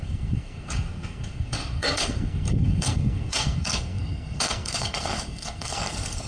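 Electric arc welding of hollow steel section onto an old roof frame: the arc strikes in a run of sharp crackling pops, then holds as a steady sizzling crackle for about a second and a half before cutting off.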